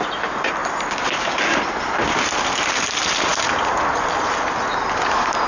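Dry twigs, brambles and ivy rustling and snapping close to the microphone as someone pushes through a tangled thicket, in irregular crackles and swishes.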